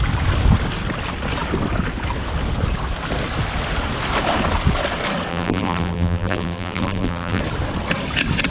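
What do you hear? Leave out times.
Water rushing and splashing along the hull of a Hobie Adventure Island sailing kayak moving under sail, with wind buffeting the microphone.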